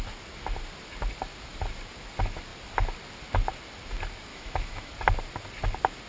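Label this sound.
footsteps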